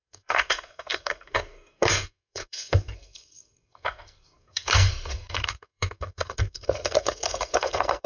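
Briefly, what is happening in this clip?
Plastic and sheet-metal parts of an Xbox One S being handled and fitted back together: irregular clicks, knocks and clatter.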